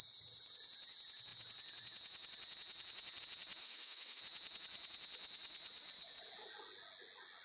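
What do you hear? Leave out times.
Cicada's mating call, filmed close up.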